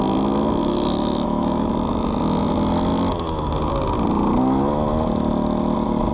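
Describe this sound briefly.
Two-stroke KTM 125 SX dirt bike engine pulling hard and shifting up. It rises in pitch as it revs.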